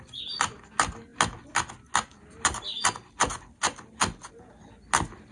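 Chef's knife chopping a green chile on a wooden cutting board: a steady run of light knocks, about three a second, with a brief pause near the end.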